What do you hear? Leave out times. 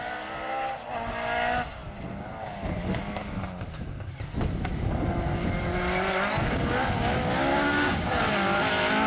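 Rally cars racing past on a tarmac stage one after another, engines revving hard, their pitch rising and falling through gear changes as each car comes by, with abrupt cuts between cars.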